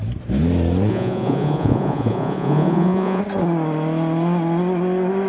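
Ford Escort Mk2 rally car accelerating hard away on a gravel stage. There is a quick rise and fall in engine note at the start, then the engine climbs through the gears, its note dropping briefly at each of several upshifts.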